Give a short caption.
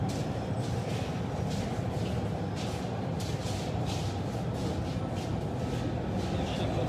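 Steady low mechanical rumble, with irregular brushing and scuffing sounds over it.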